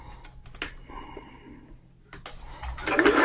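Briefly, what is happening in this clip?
Singer 401A sewing machine stitching.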